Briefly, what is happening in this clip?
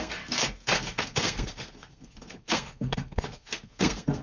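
Crowbar and claw hammer prying at an old wooden wardrobe's panels: irregular sharp clicks, cracks and knocks of steel on wood.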